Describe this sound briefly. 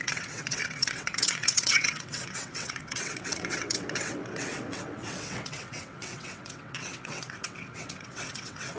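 Aerosol spray paint cans hissing in many short, rapid bursts.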